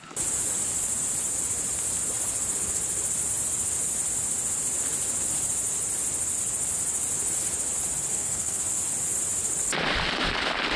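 Steady high-pitched chirring of insects, a thin even hiss. About nine and a half seconds in it cuts off abruptly and a louder, rough pattering noise takes over.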